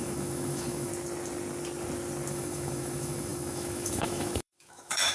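A ladle clinking and scraping against a metal kadhai as nuts frying in ghee are stirred, in a cluster of sharp clinks near the end. Before that only a faint steady hum, broken by one sharp click about four seconds in and a brief dead gap.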